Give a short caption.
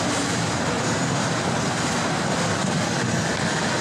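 Steady background hiss of room tone through an open microphone.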